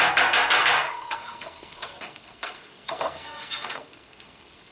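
Metal spatula scraping and clattering quickly against the steel top of a Blackstone griddle for about a second, then a few more scrapes around three seconds in. Underneath is the steady sizzle of onion, garlic and chili peppers frying in oil.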